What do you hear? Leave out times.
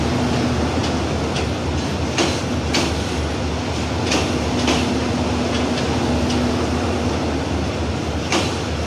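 Passenger coaches of an express train rolling slowly past on the rails with a steady rumble.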